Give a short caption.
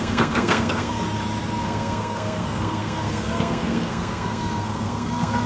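Tracked hydraulic excavator's diesel engine running under load while digging, its note stepping up and down as the hydraulics work, with a whine that comes and goes.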